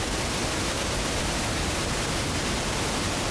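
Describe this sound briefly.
Waterfall: heavy whitewater pouring over a rock ledge, a steady, unbroken rush of water noise.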